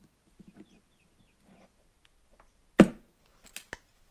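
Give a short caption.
Steel pliers working at the spring and cable that tension a Recaro seat's trim, with quiet scrapes and clicks.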